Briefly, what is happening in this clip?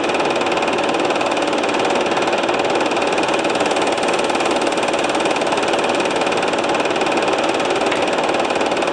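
Film projector running under silent old home-movie footage: a steady mechanical whir and clatter with a constant hum.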